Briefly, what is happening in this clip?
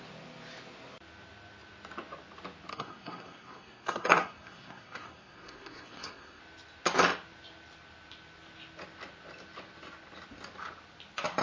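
Workbench handling sounds: sharp knocks and clicks of clamps and wooden pieces being moved and set down, about six louder knocks among many small ticks.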